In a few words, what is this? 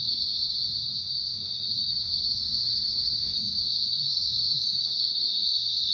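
insects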